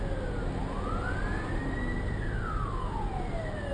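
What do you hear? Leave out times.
Emergency vehicle siren wailing.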